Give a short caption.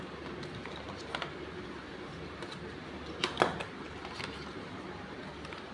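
Light clicks and taps of a phone box and its cardboard tray being handled.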